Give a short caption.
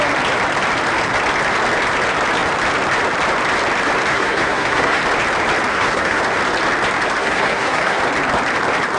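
A large audience applauding as a standing welcome for a speaker. The clapping is dense and keeps up at an even level throughout.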